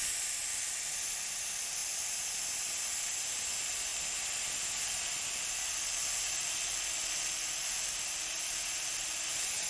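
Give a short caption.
Power tool resurfacing a steel shear blade: a steady, hissing grind that starts abruptly right at the outset and runs on without a break.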